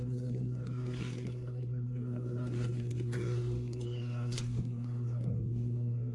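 Electric trolling motor running with a steady, even hum of several stacked tones, with a few faint clicks over it.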